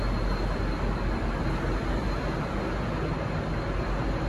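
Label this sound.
diesel locomotive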